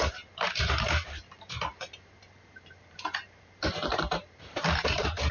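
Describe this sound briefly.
Typing on a computer keyboard: short scattered bursts of keystrokes.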